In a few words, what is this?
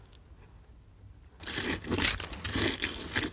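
digging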